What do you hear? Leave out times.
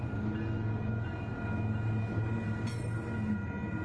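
A TriMet WES diesel multiple-unit railcar running slowly past, its engine giving a steady low hum. A grade-crossing bell rings over it at a regular pace.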